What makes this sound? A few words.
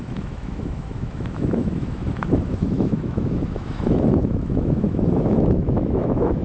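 wind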